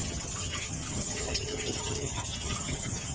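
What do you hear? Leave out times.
Hail and rain falling steadily, a dense hiss of countless small hailstone and raindrop impacts on the ground and parked cars.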